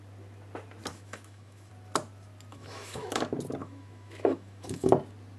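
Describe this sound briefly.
Stepper motor, driven by an Allegro A4983 driver board, running a lead screw in short bursts with a steady pitched whine.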